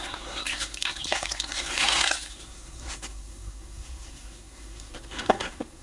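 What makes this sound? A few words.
water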